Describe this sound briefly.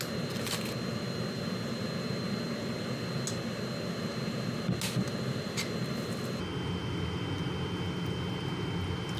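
Stovetop cooking sounds while udon noodles are stir-fried in a frying pan: a steady hiss and hum with a faint high whine, and scattered clicks and taps of a utensil against the pan.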